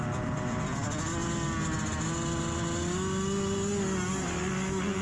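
Motocross bike engine revving hard, its pitch climbing over a couple of seconds and then holding high.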